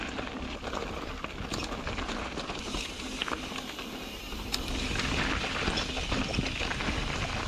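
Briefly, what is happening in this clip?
Ibis Ripmo v2 mountain bike descending a dirt and rocky trail: a steady rush of tyre noise with frequent clacks and rattles from rocks and the bike.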